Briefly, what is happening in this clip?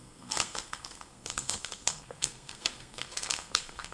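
A crinkly metallized anti-static bag being opened and handled, giving irregular clusters of sharp crackles with short pauses between them.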